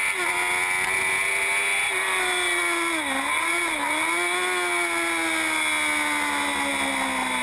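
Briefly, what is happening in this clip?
2009 Honda CBR1000RR superbike's inline-four engine at racing speed, heard from on board.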